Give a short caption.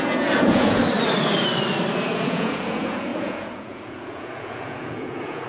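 The twin electric ducted fans of a Dynam A-10 Warthog radio-controlled model jet making a pass.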